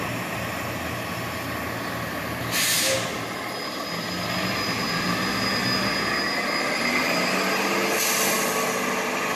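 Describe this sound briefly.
Articulated hybrid-electric transit bus running as it pulls away, with three sharp air-brake hisses.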